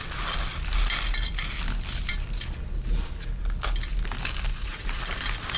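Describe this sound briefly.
Hands crushing and crumbling pressed gym chalk shots with crunchy cornstarch centres: a continuous gritty, crunchy crumbling of chalk, broken now and then by sharp snaps as pieces break apart, over a steady low hum.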